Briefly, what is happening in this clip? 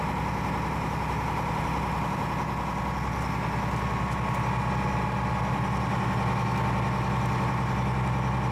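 Small car ferry's diesel engine running steadily while underway, heard from the open deck.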